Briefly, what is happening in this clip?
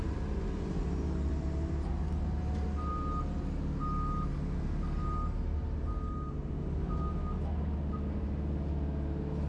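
Diesel engine of a JCB Pothole Pro running steadily, its pitch shifting a little as the machine works.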